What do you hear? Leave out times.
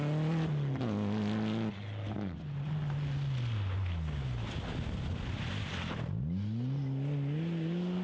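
Rally car engines driven hard, one car after another. The engine note climbs sharply under acceleration and drops back at each gear change or lift, and several passes end in a falling sweep.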